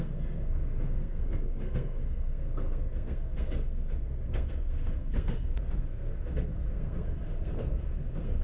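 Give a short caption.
Moving electric train heard from inside the passenger car: a steady low rumble of wheels on rail, with many sharp clicks and clacks of the wheels over rail joints.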